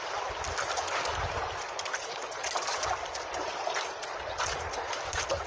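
Water sloshing and trickling against a small outrigger fishing boat, with scattered light clicks and knocks.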